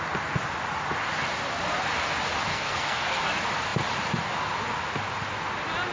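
Steady outdoor hiss of wind and rustling leaves around a grass football pitch. A few faint, distant thuds of the ball being kicked come through it, the clearest about three and a half seconds in.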